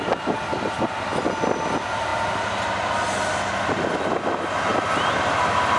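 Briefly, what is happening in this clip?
Class 67 diesel locomotive running past close by along a station platform.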